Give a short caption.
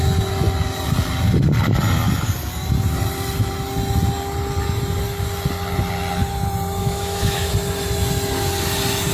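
Align T-Rex 550E electric RC helicopter in flight: the steady whine of its motor and rotor, its pitch shifting slightly as it manoeuvres.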